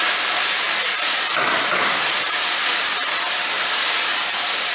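Chopped carrots and other vegetables sizzling as they fry in a stainless steel pan, stirred with a utensil that knocks twice against the pan about one and a half seconds in.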